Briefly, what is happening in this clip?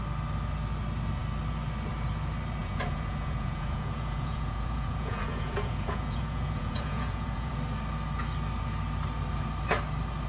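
Diesel engine of a wheeled excavator running steadily as it lifts a car on pallet forks, with a few sharp metallic knocks.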